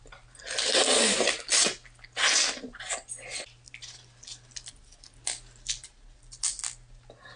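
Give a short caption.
Eating a seafood boil: scattered clicks and cracks of crawfish and crab shells being broken and picked apart.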